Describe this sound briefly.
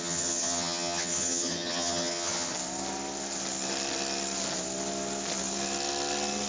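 Gas-powered string trimmer (weed eater) running at full throttle, its line cutting through thick, tall grass.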